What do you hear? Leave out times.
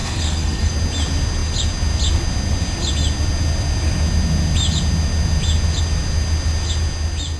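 Small birds chirping over and over in quick short calls, over a steady low rumble.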